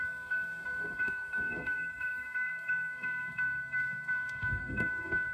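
Railroad grade-crossing warning bell ringing steadily, about three strokes a second, as a SunRail commuter train approaches. From about four and a half seconds in, a low rumble grows louder.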